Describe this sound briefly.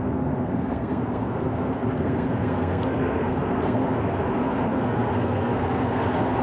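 Montreal metro AZUR rubber-tyred train coming out of the tunnel and running into the station, a loud steady rumble throughout.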